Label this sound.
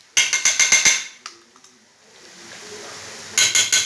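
spoon and pan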